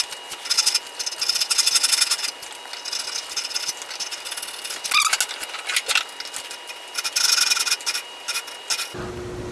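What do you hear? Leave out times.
Fine-toothed hand saw cutting a narrow kerf into a wooden saw handle, with scraping strokes in uneven bursts and a few sharper strokes.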